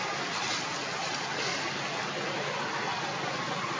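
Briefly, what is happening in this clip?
Steady rushing outdoor background noise.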